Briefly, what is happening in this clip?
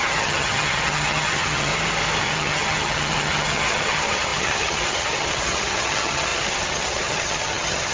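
A 36-inch band sawmill's blade running steadily through a large mahogany plank, with its drive machinery, making an even, continuous saw noise.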